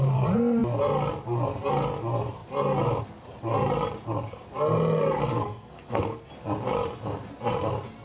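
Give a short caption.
Male lion roaring.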